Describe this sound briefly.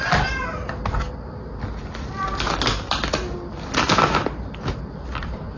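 Flat floor mop being fitted with a wet wipe: scattered clicks, taps and rustles as the sheet is tucked into the plate's grippers.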